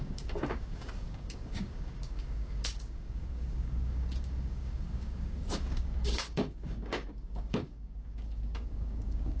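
Scattered light clicks over a steady low rumble, with a few sharp knocks close together about six and a half to seven and a half seconds in.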